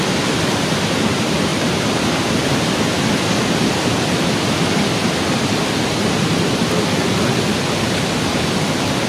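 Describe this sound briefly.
Steady, even hiss of outdoor background noise, with no distinct sound standing out.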